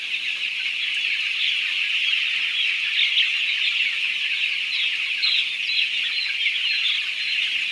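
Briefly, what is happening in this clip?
A large flock of six-day-old broiler chicks peeping all together in a dense, steady chorus of high, overlapping cheeps.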